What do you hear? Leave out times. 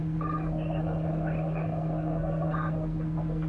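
Steady, even drone of a fire truck's diesel engine running at the scene.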